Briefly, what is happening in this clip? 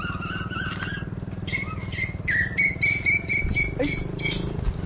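Motorcycle engine idling steadily, with birds calling over it in runs of short repeated chirps.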